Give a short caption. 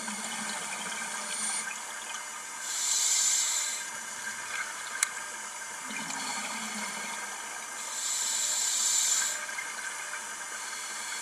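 Underwater sound of scuba breathing.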